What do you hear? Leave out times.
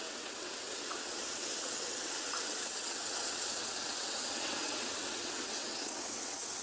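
Steady hissing background noise of a city street, slowly growing louder.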